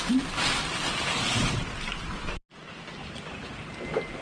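Steady rain, with a plastic bag crinkling as it is handled over the first couple of seconds. The sound cuts off abruptly about two and a half seconds in and comes back as quieter rain.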